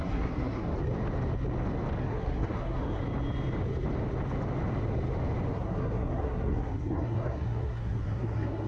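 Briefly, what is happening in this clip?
Royal Enfield Interceptor 650's parallel-twin engine running steadily as the motorcycle cruises down the road.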